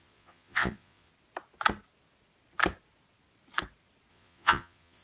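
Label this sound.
slime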